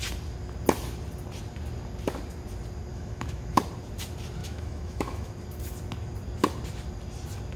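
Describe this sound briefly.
Tennis balls struck by a racket during a groundstroke drill.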